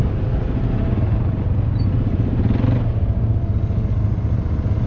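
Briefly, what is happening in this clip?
Off-road side-by-side buggy running along a bumpy dirt track: steady engine drone and rumble, heard from inside the moving vehicle.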